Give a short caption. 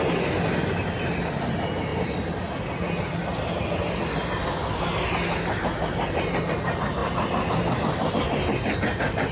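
CSX intermodal freight train's empty well cars rolling past: a steady rumble of steel wheels on rail that swells and eases as the cars go by.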